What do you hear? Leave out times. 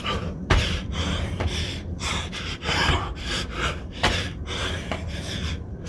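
A man panting hard from the exertion of doing burpees, with quick, rhythmic gasping breaths.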